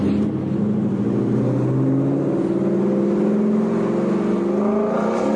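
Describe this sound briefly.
Whipple-supercharged 2016 Mustang GT's 5.0 V8 with Corsa exhaust, heard from inside the cabin while accelerating hard through the gears of its manual gearbox.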